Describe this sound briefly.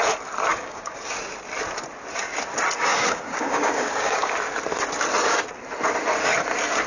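Gloved hands digging and pulling through wet, sticky clay mud: irregular squelches, crackles and scrapes, with a few sharper knocks.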